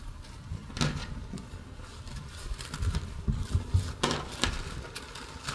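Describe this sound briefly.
Stiff, heavily starched lace rustling and crinkling under the fingers as its pleats are adjusted, with scattered faint clicks and a few louder handling bursts.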